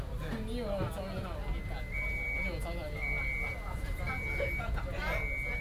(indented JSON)
{
  "title": "Lingya, Kaohsiung - In the subway",
  "date": "2012-05-18 16:09:00",
  "description": "In the subway, Sony PCM D50 + Soundman OKM II",
  "latitude": "22.63",
  "longitude": "120.34",
  "altitude": "9",
  "timezone": "Asia/Taipei"
}